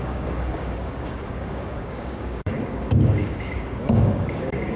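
A plastic basin is tipped out over a giant cauldron of plov: three loud, sudden sounds about a second apart, each dying away quickly, over a steady background hiss.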